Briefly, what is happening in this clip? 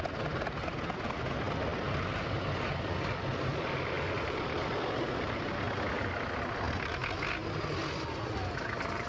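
Diesel engines of several farm tractors running at a slow, steady pace as a line of tractors drives past, a dense, continuous engine sound with no pauses.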